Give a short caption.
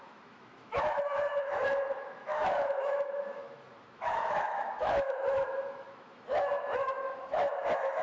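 A dog barking loudly over and over, drawn-out barks coming in quick runs separated by short pauses.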